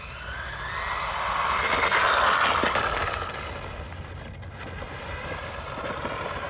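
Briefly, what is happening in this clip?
Brushless electric motor and drivetrain of a 1/16-scale UDIRC 1607 Pro RC car whining at full throttle on asphalt.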